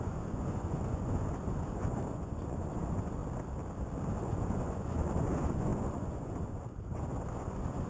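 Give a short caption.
Wind rushing over the microphone of a camera riding on a flying model plane: a loud, steady, gusty rumble.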